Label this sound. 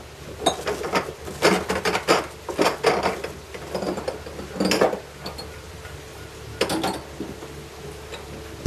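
glass bottles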